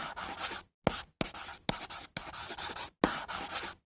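Chalk writing on a chalkboard: six quick scratchy strokes, each starting with a sharp tap of the chalk, with short gaps between them.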